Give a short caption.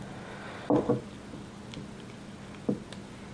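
Handling noise as a slingshot and its rubber tube bands are worked by hand: about five scattered knocks and taps.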